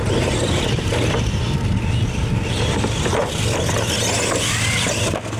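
Two radio-controlled monster trucks racing side by side on concrete: motors and gears whirring and tyres rolling, with several knocks and clatters as they hit ramps and land.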